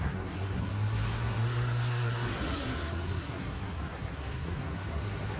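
City road traffic: a motor vehicle's low engine rumble swells as it passes, loudest about two seconds in, over the steady hum of traffic.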